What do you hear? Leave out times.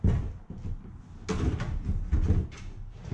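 A removed plastic front bumper cover and its thin aluminium mesh radiator screen being handled and turned over on a cardboard box.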